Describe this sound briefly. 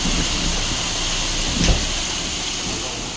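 Cartellate dough rosettes deep-frying in a pan of seed oil.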